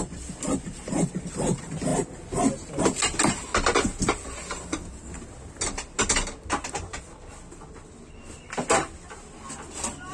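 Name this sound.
scissors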